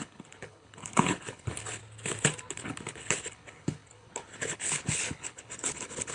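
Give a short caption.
Packing tape being torn and peeled off a cardboard parcel, with irregular crinkling rustles and light knocks of hands on the box.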